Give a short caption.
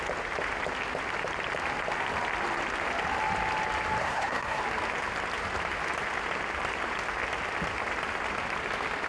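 Theatre audience applauding steadily: many hands clapping together during curtain-call bows.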